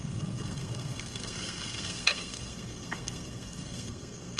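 Chicken wings sizzling on hot aluminium GrillGrates over a gas grill, a steady hiss. A few sharp clicks come as tongs lift the wings off, the loudest a little over two seconds in.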